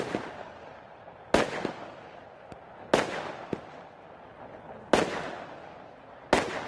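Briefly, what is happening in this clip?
13-shot consumer firework cakes (Badar and Blaze Magnum) firing a volley of aerial shells.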